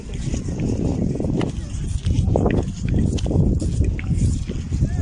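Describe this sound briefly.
Indistinct voices of people on a beach, heard over a low, uneven rumble.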